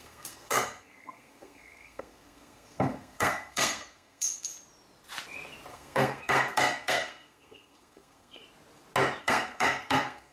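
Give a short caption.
Mallet blows on a chisel chopping a mortise in white oak: sharp wooden knocks in irregular groups.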